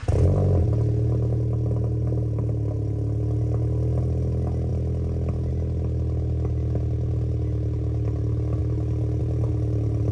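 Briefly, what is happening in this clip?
Volkswagen MK7 GTI's turbocharged 2.0-litre four-cylinder cold-starting through a titanium cat-back exhaust and high-flow catted downpipe.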